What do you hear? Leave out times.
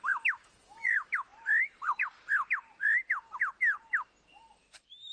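Superb lyrebird singing.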